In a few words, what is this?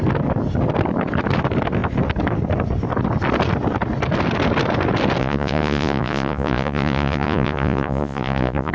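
wind noise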